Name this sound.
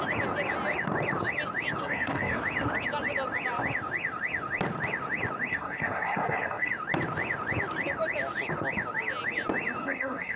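fireworks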